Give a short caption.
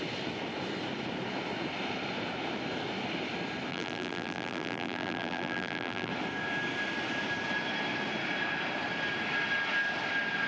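Boeing 757-24A(PF) freighter's twin turbofan engines at takeoff power during the takeoff roll: a steady jet roar.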